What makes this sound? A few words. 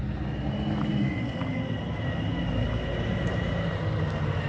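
engine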